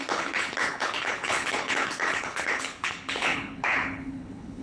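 Small audience clapping, the claps thinning out and stopping about three and a half seconds in, followed by one louder short sound.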